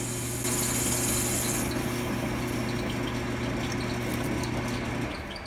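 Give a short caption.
10-inch Logan metal lathe running with a steady motor and drive hum while a ground high-speed-steel tool cuts a thread relief groove into the spinning workpiece.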